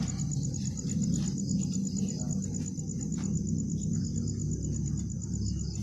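Crickets chirping in a steady, rapid high-pitched pulse, over a low, even background hum.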